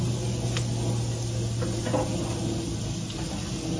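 A few light clicks and taps of handling at a gas grill, over a steady low hum.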